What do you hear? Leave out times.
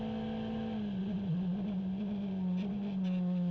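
Formula Renault 2.0 single-seater's 2.0-litre four-cylinder engine heard onboard at full throttle, climbing through three upshifts, each a sudden drop in pitch.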